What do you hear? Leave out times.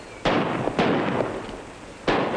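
Rapid gunfire from several rifles: sharp shots in quick, uneven succession, each with a long fading tail, often overlapping.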